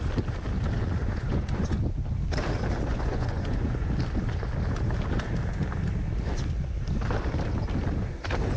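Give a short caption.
Wind rushing over the microphone as a mountain bike rides down a dirt singletrack, mixed with tyre noise over dirt and stones and short clatters from the bike over bumps.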